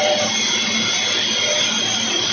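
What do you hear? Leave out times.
5-axis CNC machine's spindle running steadily with a small tapered cutter milling a metal block under flood coolant: a steady high whine over an even hiss of machining and coolant spray, muffled by the enclosure's door window.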